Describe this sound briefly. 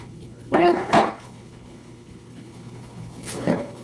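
Metal loaf pan handled on a countertop and scraped out with a silicone spatula, working loose stuck cinnamon-sugar.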